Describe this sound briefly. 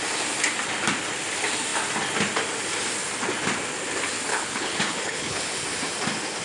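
A Hamada E47 sheet-fed offset printing press running.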